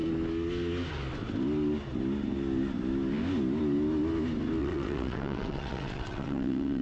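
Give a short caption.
Two-stroke dirt bike engine under race throttle, its pitch climbing hard and dropping again and again as the rider accelerates, shifts and backs off for the turns. Heard close up from on the bike.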